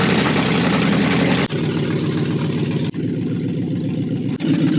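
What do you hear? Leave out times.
The Whipple-supercharged 5.0 Coyote V8 of a 2021 Ford F-150 running loudly and steadily through a muffler-delete exhaust, with three brief breaks. The engine is damaged, with bad compression on some cylinders.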